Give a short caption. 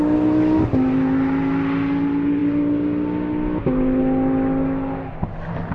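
Lamborghini Huracán Super Trofeo EVO2 race car's naturally aspirated 5.2-litre V10 running hard, its pitch jumping abruptly at quick gear changes and rising and falling as the car passes.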